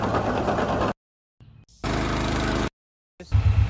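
Quick cuts of diesel machinery running, each clip stopping abruptly with a silence between. First a tracked loader's engine working rough and noisy, then about a second of a steady engine drone, then a compact tractor's engine with a loud low throb near the end.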